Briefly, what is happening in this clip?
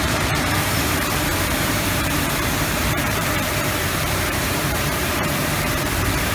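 Greefa GeoSort apple grading line running: a steady din of machinery and water flowing through the flumes, with a faint steady hum.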